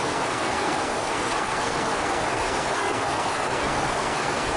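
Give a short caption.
Running water of a stream rushing over rocks: a steady, even hiss with little low rumble.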